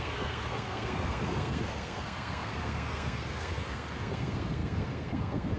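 Wind buffeting the microphone in uneven gusts, over a steady distant rumble.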